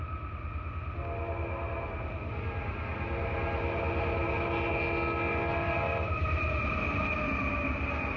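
A CSX diesel freight locomotive blows its multi-note air horn as it approaches at speed over a steady low rumble that grows louder. The horn is held for several seconds, and as the locomotive passes, the chord drops a little in pitch.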